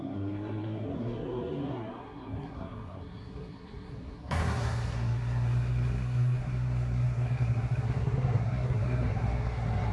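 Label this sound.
car engine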